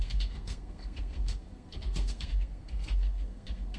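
Typing on a computer keyboard: irregular keystroke clicks, over a low steady hum.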